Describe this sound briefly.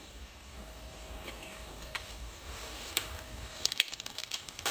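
Water sprinkled by hand onto a floor to simulate rain.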